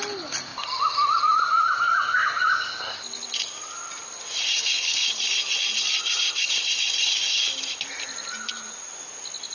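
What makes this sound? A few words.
frying oil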